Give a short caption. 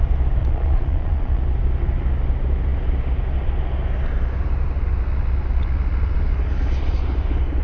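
Helicopter's rotor and turbine engines running close by.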